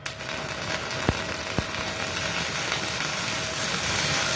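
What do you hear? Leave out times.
Stick arc welding on a Multipro Solid 120A-ST IGBT inverter welder. After three short crackles as the electrode is struck.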